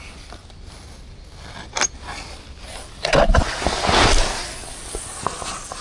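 Fishing tackle being handled: a sharp click about one and a half seconds in, then clicking and rattling of lures in a tackle box, followed by soft rustling and a few light ticks.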